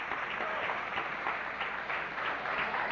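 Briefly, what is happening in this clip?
Audience applauding.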